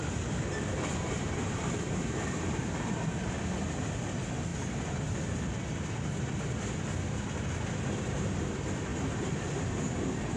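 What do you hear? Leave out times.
Empty coal cars of a Union Pacific freight train rolling steadily past on steel wheels and rails.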